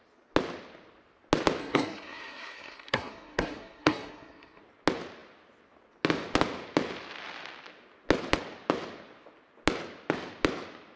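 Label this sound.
fireworks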